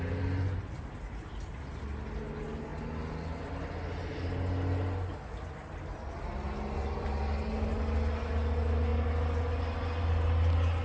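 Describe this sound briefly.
A motor vehicle's engine running unseen in the distance.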